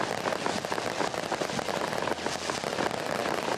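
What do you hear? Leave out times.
Aerial fireworks bursting overhead: many shells and crackling stars going off together, a rapid, near-continuous crackle and pop.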